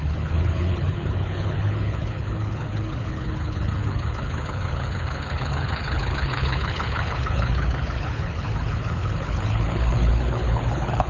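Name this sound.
tractor engine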